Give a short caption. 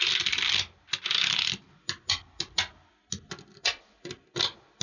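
Small magnetic balls clicking sharply as strips of them are snapped onto one another, in irregular single clicks and quick runs. A few brief rattling stretches come where many balls shift and settle together.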